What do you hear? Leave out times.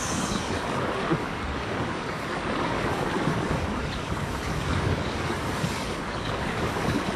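Steady wash of sea waves and surf, with wind buffeting the microphone.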